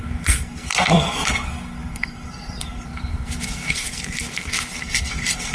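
Screwdriver working in the plastic carburetor body of a 2005 Johnson 150 two-stroke outboard to get the air orifice out: a few sharp clicks in the first second and a half, then light ticking and scraping.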